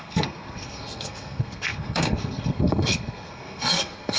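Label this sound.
knife chopping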